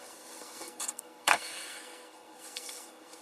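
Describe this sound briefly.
Hand tools being handled and set down on a hard bench after soldering: a few sharp clicks and knocks.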